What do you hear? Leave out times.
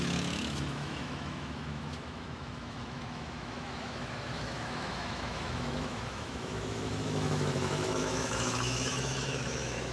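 Street traffic.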